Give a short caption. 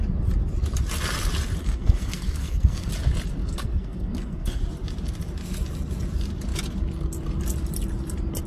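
Close-up eating sounds: chewing a burger and a paper food wrapper crinkling.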